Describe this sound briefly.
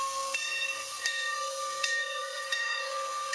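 Alberni Pacific No. 7 steam locomotive letting off steam.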